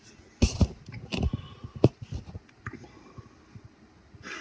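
A run of irregular sharp clicks and knocks, loudest just under half a second in and thinning out over the next two seconds, then a short breathy hiss near the end.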